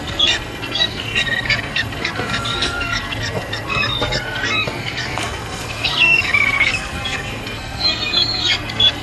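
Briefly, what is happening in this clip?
A flock of birds calling at once: a continuous chorus of many short, overlapping chirps and whistles.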